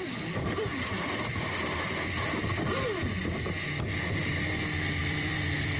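Onboard sound of a 2013 Ferrari Formula One car's 2.4-litre V8 as it crashes: the revs fall away in several quick downward sweeps while the car skids off, with a sharp knock about three and a half seconds in. The engine then settles to a low, steady running note over a constant hiss as the car comes to rest.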